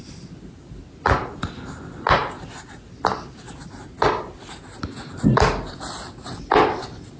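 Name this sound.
pop it toy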